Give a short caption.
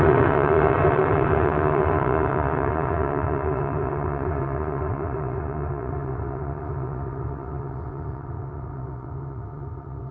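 Several large hanging bronze gongs, played with soft mallets, ringing together in a dense wash of overtones.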